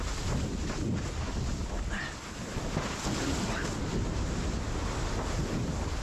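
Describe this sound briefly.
Steady wind buffeting a GoPro's microphone over the rush of water beneath a windsurf board sailing through ocean waves.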